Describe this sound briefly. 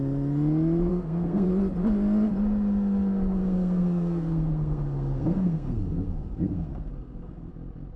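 BMW S1000RR's inline-four engine with an Akrapovič exhaust, heard from the rider's seat. It pulls up through the revs.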